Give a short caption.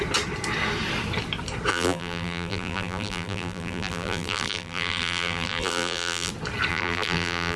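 Noodle slurping and chewing, close to the microphone: repeated wet hissing slurps of thick spicy instant noodles.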